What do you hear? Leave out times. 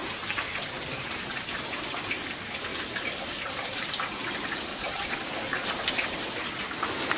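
Water drops falling: many small, scattered drop ticks over an even hiss.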